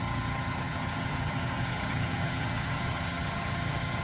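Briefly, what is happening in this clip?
Steady mechanical drone of running refrigeration rack machinery, with a strong low hum and several steady tones.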